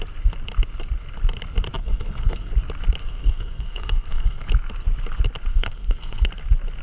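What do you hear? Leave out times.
Mountain bike being ridden over a rough trail: a steady deep rumble of wind and bumps buffeting the microphone, with a faint higher rattle over it.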